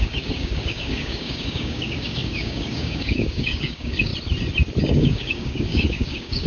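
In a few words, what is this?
chicks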